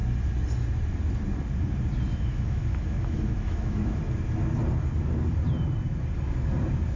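A steady low rumble, with two faint short falling chirps about three and a half seconds apart.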